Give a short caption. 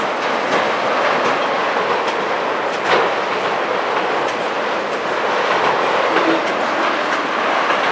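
Autorack freight cars rolling past: steady rolling noise of steel wheels on rail, with scattered light clicks and rattling from the passing cars.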